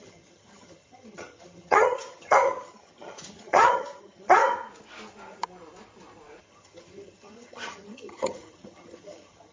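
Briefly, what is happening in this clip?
A dog barking during play.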